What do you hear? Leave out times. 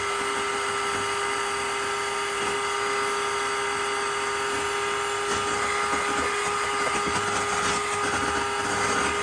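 Electric hand mixer running steadily, its beaters whipping a white cream mixture in a stainless steel bowl.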